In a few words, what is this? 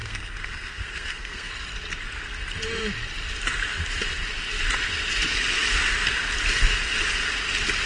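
river rapids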